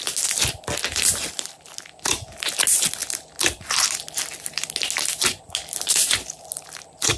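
Hands squeezing, pressing and stretching glossy slime mixed with foam beads, giving irregular bursts of sticky crackling and clicking with short pauses between them.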